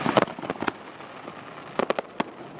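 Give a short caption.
Aerial fireworks display: a steady run of sharp shell bursts, irregularly spaced, with two longer stretches where they merge into dense crackling.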